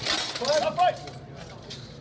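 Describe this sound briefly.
Armoured combatants' weapons clanking against steel plate armour and a buckler in bursts.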